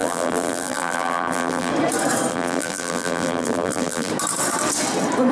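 Steel fencing blades clicking and clinking against each other in quick, irregular clusters during a bout, over the murmur of a sports hall.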